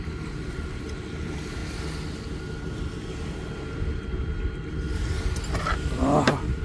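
Wind buffeting an outdoor microphone: a steady low rumble. About five and a half seconds in, a short sound slides down in pitch.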